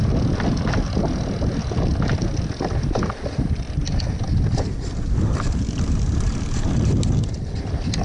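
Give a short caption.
Mountain bike being ridden over a bumpy, sandy forest trail: tyres running on dry sand and dirt, with frequent knocks and rattles from the bike over the bumps, and wind rumbling on the microphone.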